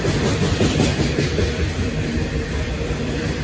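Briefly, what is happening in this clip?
Coal train's steel hopper wagons rolling past close by.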